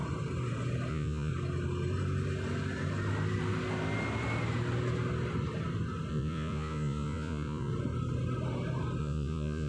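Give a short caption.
Steady low hum of a moving vehicle with traffic noise, and a faint rising tone now and then.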